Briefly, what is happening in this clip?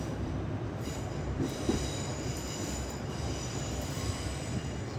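Northern electric multiple unit running slowly over curved track: a steady low rumble with a few knocks.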